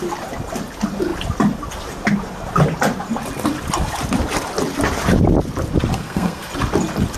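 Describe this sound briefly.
Scattered light knocks and clicks of someone moving about and climbing aboard a fiberglass fishing boat.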